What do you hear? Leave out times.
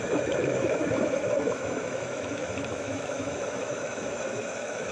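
Underwater recording of a scuba diver's breathing.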